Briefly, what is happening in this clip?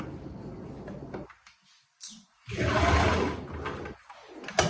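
Sewing machine running steadily while stitching through the corner triangle of a welt pocket.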